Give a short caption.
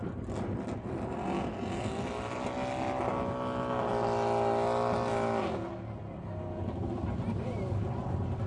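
Harley-Davidson Destroyer drag bike's V-twin engine revving.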